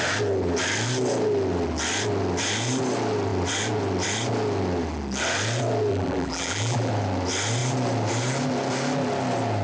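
Naturally aspirated four-cylinder engine of a race-built Isuzu TFR pickup, revved in quick repeated blips, its pitch rising and falling about once a second. It is very loud through a short exhaust that exits just ahead of the rear wheel.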